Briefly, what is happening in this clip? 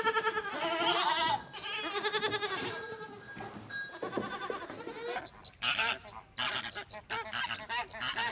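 A run of different animal and bird calls, one clip after another. First come four short separate calls.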